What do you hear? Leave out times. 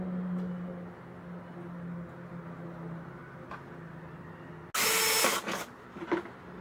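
Cordless drill with a 3/16-inch bit running in four short bursts, drilling the four clip holes through an A-pillar gauge mount.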